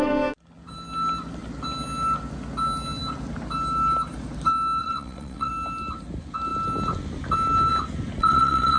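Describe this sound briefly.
A school-bus-type shuttle bus backing up.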